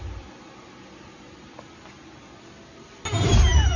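Low steady background hiss for most of it, then about three seconds in a sudden low rumble from a handheld phone microphone being moved and handled.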